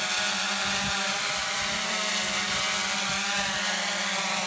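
DJI Phantom 2 quadcopter hovering low: the steady whine of its four electric motors and propellers.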